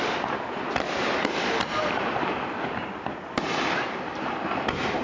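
Aerial fireworks shells bursting: about eight sharp bangs at irregular intervals, some in quick succession, over a steady noisy background.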